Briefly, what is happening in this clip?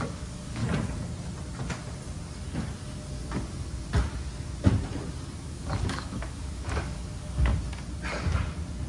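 Footsteps on wooden stairs and decking: people climbing a timber staircase and walking across the boat mock-up, irregular thuds and knocks, over a steady low hum.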